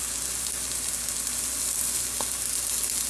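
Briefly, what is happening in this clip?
Omelet frying in a pan: a steady sizzle with scattered small pops and crackles.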